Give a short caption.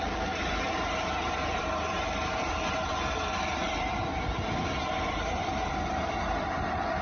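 LNER A4 steam locomotive 60007 Sir Nigel Gresley.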